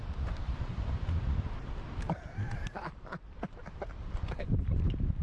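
Wind buffeting an outdoor microphone, with scattered sharp ticks of falling wet snow striking it.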